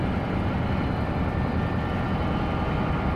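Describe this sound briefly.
Scania L94UB bus's 9-litre diesel engine and ZF 5HP592 Ecomat automatic gearbox running steadily, heard inside the passenger cabin with the gearbox cover slightly open.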